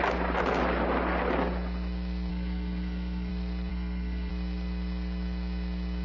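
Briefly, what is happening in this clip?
Steady electrical mains hum with a ladder of overtones, from a security camera's audio.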